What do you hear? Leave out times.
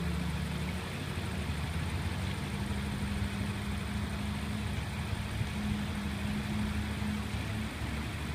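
An engine running steadily with a low hum.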